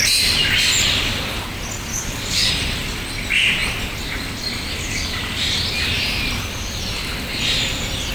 Soundscapes > Urban
Recorded with an Oppo A9 mobile phone between 7:20 and 7:30 a.m. in Piazza Margherita in Castelbuono (PA) on 21 March 2025. The chirping of swallows can be heard. The cries of blackbirds, pigeons and other birds. A few cars pass through the square. The chatter of passers-by can be heard in the distance. In the centre of the square is a fountain, its gushing can be heard.